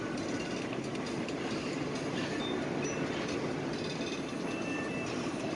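Steady rumble of a moving vehicle heard from inside it, with brief faint high squeaks now and then.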